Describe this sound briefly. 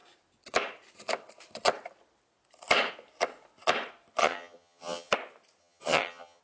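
Large kitchen knife slicing and chopping a peeled onion on a wooden cutting board.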